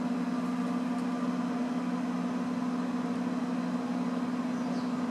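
Video projector's cooling fan running with a steady whirring hum and a low steady tone.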